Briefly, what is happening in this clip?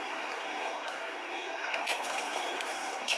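Eggs cracked against a ceramic bowl, a few separate sharp taps.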